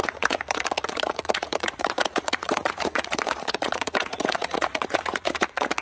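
A group of people clapping their hands in steady, dense applause, many overlapping claps a second.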